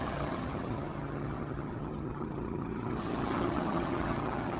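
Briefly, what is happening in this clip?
Sea waves breaking and washing over a pebble beach.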